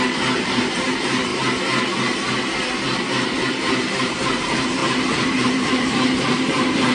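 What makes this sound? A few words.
blender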